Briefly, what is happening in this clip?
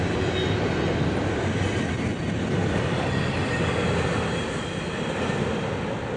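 Double-stack intermodal freight cars rolling past at close range: a steady rumble and clatter of steel wheels on rail.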